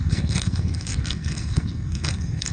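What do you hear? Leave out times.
A dry wooden stick scraping and prodding into a hole in dry, crumbly sandy soil: irregular scratchy clicks and bits of earth breaking away.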